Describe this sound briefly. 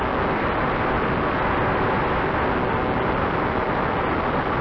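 Steady rush of airflow and propeller noise from an E-flite Air Tractor 1.5 m electric RC airplane in flight, picked up by a camera mounted on the model, with a faint steady motor whine underneath.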